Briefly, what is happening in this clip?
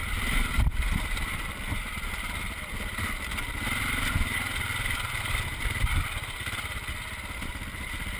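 Dirt bike engine running at low speed as the bike picks its way over rocky singletrack, with several sharp knocks from the bike striking rocks.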